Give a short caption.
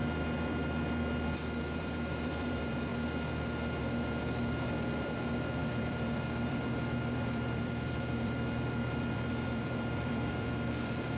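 Steady hum of a TIG welding setup running while aluminum is TIG-welded, with a constant high whine over a low drone; the arc is struck only at times.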